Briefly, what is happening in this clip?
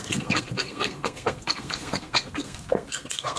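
A person eating soft crepes filled with banana and coated in chocolate and green tea spread: repeated bites and chewing, with many quick sticky, wet mouth clicks.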